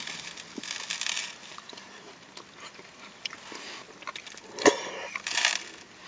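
Slurping and chewing mouthfuls of fettuccine alfredo noodles, in a few short hissy bursts, with a sharp click a little past four seconds in.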